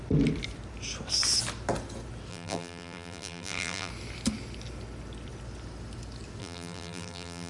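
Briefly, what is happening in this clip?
Glassware handled on a table.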